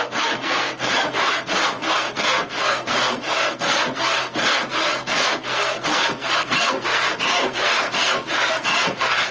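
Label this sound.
handsaw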